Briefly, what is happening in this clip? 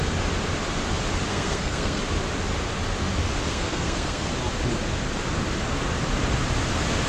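Strong monsoon wind rushing through trees and buffeting the microphone.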